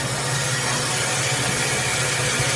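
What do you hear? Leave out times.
Automatic band-saw toilet-paper log cutting machine running continuously, a steady mechanical drone with a low hum under a hiss.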